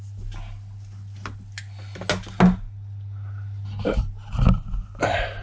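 Handling noises: a few short knocks and rustles, the loudest about four and a half seconds in, over a steady low electrical hum.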